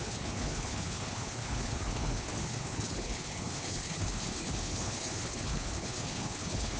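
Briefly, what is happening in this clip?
Senfeng fiber laser cutting head cutting thick steel plate at 1.5 kW: a steady, loud rushing hiss of the assist-gas jet and spraying molten sparks.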